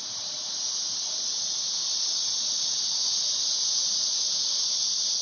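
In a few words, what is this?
cicada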